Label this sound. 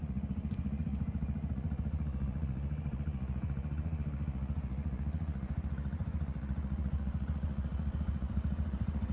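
scooter engine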